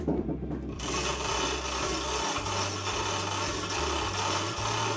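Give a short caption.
A ceiling-hung chain hoist (chain falls) lifting the front of a zero-turn mower. A few clanks of the chain open it.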